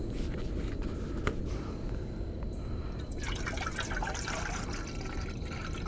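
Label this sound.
pouring water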